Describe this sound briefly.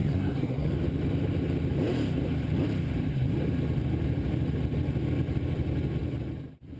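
Dirt modified's V8 engine heard from inside the cockpit, running at low speed.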